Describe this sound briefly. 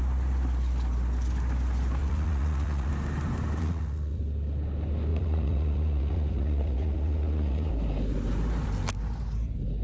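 Snowmobile engine running while riding, a loud, steady low drone.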